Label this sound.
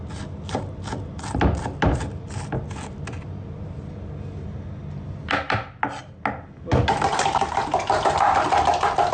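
knife chopping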